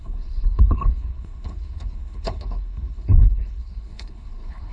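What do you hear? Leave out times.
Irregular clicks and knocks of hands and tools working among the parts of a car engine bay, over a low rumble.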